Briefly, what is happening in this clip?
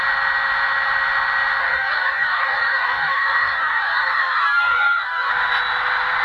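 Diesel locomotive engine sound from an ESU LokSound DCC sound decoder, played through the HO-scale model's small speaker while the model stands still. It is a steady engine drone with a hiss and a whine.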